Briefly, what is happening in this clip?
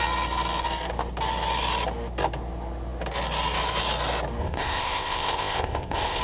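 Epson MX-80 III dot-matrix printer printing its self-test character set.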